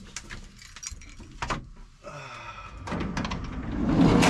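A GMC Safari van's sliding side door being unlatched and rolled open: a rumbling clatter that builds from about three seconds in and is loudest near the end. A few light clicks and knocks come before it.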